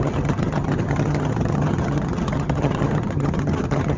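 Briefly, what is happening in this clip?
Steady wind buffeting on the microphone of a 2016 Indian Springfield motorcycle under way at road speed, mixed with the bike's engine and road noise.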